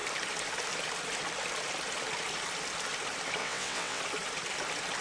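Steady running water: a garden fountain pouring into a small pond, an even trickling splash that does not change.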